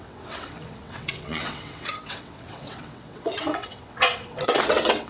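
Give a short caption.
Hand-turned metal bucket auger scraping and clinking against stone in the hole, where it has struck a large rock.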